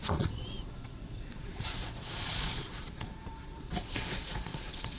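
Fabric bolts and packing being handled on a cutting counter: a sharp knock about a third of a second in, then a soft rustle and a few light knocks.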